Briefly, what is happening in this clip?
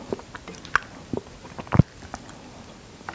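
Close-miked biting and chewing of a frozen Okdongja milk caramel ice cream bar, heard as many short sharp mouth clicks and bites.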